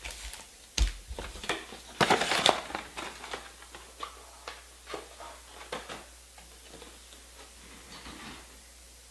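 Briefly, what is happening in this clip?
A cardboard trading-card hobby box being opened by hand and its foil-wrapped packs pulled out: cardboard flaps rubbing and tearing, and wrappers crinkling in stretches.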